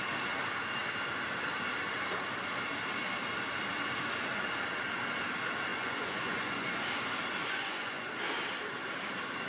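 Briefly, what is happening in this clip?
Intermodal freight wagons carrying swap bodies and containers rolling past at a steady speed: a continuous rush of steel wheels on rail.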